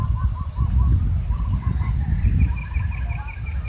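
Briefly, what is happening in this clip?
Several small birds calling in the background with quick trills and short rising chirps, over a louder, uneven low rumble on the microphone.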